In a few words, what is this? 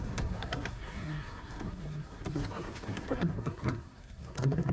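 boat motor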